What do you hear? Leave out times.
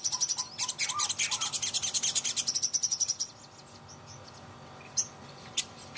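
A caged sogon (sogok ontong) sunbird singing.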